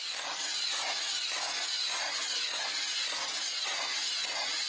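Electric fully automatic SCAR-style toy gel blaster, which shoots crystal water-gel beads, firing one continuous rapid burst with the trigger held down.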